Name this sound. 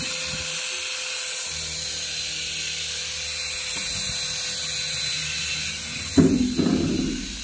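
RC helicopter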